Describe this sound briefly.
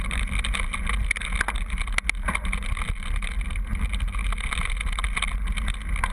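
Wind rushing over a mountain bike's on-board camera microphone as it rolls downhill, with tyres crunching over a gravel and stone track and a constant patter of small rattles from the bike.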